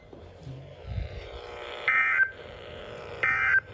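Two short warbling two-tone data bursts from a Midland weather radio's speaker, about a second apart. They are the EAS/SAME end-of-message code that follows the spoken test message.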